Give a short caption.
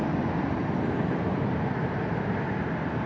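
Jet engines of a Boeing 737 airliner running as it rolls out after landing and taxis off the runway.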